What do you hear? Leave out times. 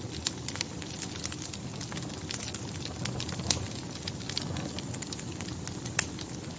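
Log fire crackling in a fireplace.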